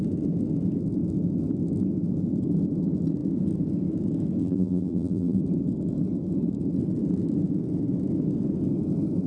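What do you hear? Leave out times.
Boeing 737-800's CFM56-7B turbofan engines at takeoff thrust, heard from inside the cabin, with the airliner rolling down the runway: a loud, steady, deep rumble.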